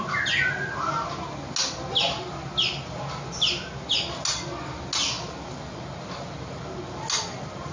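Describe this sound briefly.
Juvenile white-rumped shama calling in its cage: scattered short falling chirps and sharp clicks.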